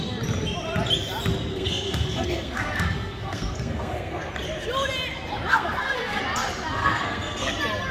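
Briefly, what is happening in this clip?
Basketball dribbled on a hardwood gym floor during play, with voices of players and spectators echoing in the large hall.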